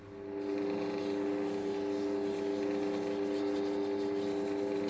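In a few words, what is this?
lathe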